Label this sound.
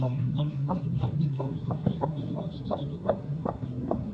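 hen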